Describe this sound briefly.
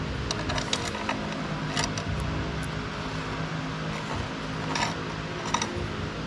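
Go-kart roller chain clinking and rattling as it is handled and fed around a sprocket: a few scattered metallic clinks over a steady low hum.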